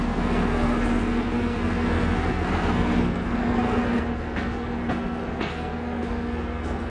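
Diesel railcar's engine idling at a standstill, a steady low hum with one strong droning tone. A few sharp taps come in over it in the second half.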